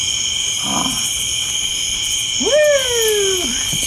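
A steady high chorus of night insects, with one loud pitched call about two and a half seconds in that swoops up and then slides down over about a second.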